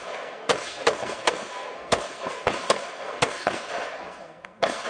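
A string of pistol shots during a practical-shooting stage: about nine shots, mostly half a second to a second apart, each with a short echo, then a pause of over a second before a last shot near the end.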